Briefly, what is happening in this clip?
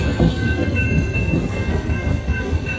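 Tank cars of a freight train rolling steadily past at close range: a continuous rumble of steel wheels on the rails with irregular clacks. A faint, steady high-pitched whine runs alongside.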